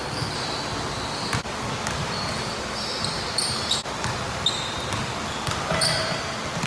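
Pickup basketball game on a hardwood gym floor: a basketball bouncing with several sharp thuds, and short, high sneaker squeaks as players cut and stop.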